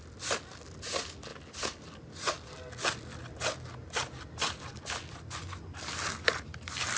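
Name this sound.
slime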